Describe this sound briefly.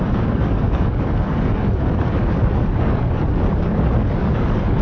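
Steady, loud rush of wind buffeting the microphone of a motorcycle riding at speed, with the motorcycle's engine running underneath.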